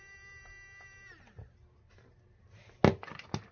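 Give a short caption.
Small brushed electric RC car motor whining steadily at high speed.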